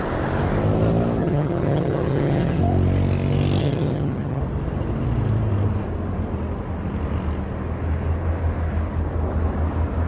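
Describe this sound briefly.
Steady outdoor engine noise.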